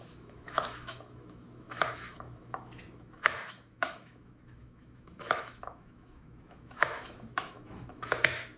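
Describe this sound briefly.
Kitchen knife chopping raw sweet potato into chunks on a wooden cutting board.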